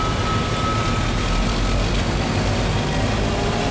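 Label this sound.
construction machinery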